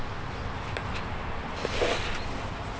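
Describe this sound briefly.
Handling sounds as a foam-padded SAM splint is shaped around the lower leg.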